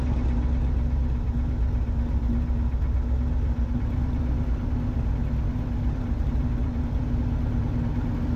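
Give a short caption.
1968 International Loadstar CO-1700 truck engine idling steadily on its new spark plugs and plug wires, with a constant low hum.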